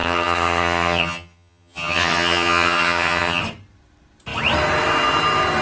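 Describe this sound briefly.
CNC router axis: a stepper motor spinning a 5 mm pitch ball screw, jogging the carriage back and forth at 6000 mm/min. Four moves with short pauses between, each a whine that rises in pitch as the axis accelerates and falls as it slows to a stop.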